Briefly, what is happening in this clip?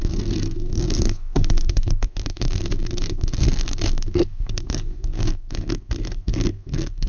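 Long acrylic fingernails scratching and rubbing directly on a bare microphone's metal mesh grille, heard right at the capsule as dense, deep, rumbling scratches broken by many brief pauses.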